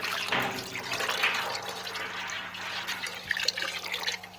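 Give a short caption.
Water from the hose of a Vodoley submersible membrane pump pouring into a metal barrel, splashing and gurgling unevenly as the barrel fills. A faint steady low hum runs underneath.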